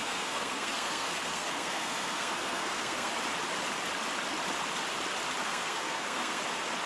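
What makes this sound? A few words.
creek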